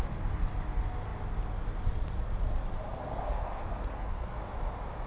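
Steady high-pitched chorus of insects from the grass, with a few faint ticks in it, over an uneven low rumble.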